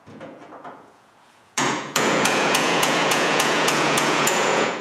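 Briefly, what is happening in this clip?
Ball-peen hammer striking a cold chisel held against a security screw head on a microwave oven's sheet-steel cabinet, to shear the screw off.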